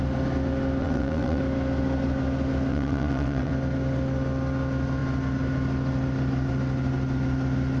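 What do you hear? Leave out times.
Caterpillar 3306 straight-six diesel of a vacuum truck running at a low rumbling idle.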